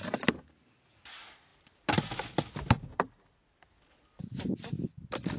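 Three quick runs of sharp clicks and taps from hands handling a cardboard box and a plastic bottle: one at the start, one about one and a half seconds in and one in the last second and a half, with near-silent pauses between.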